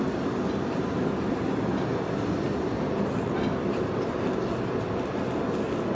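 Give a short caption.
Eagle 2000EBTWS turntable stretch wrapper running, with a steady mechanical rumble and hum as its turntable turns a load.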